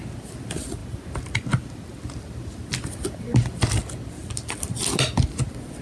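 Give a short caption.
Sticky slime being pulled by hand out of a plastic container: faint, irregular small clicks, crackles and tearing sounds as it sticks and comes away.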